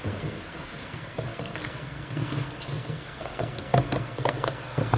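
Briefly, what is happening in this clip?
Skateboard rolling over smooth stone paving: the wheels keep up a rough, uneven rumble, broken by sharp clicks and knocks.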